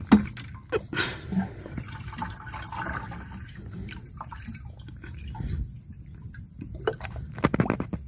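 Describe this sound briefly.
Water sloshing and splashing as a plastic watering can is dipped into a ditch and filled, with small knocks of handling.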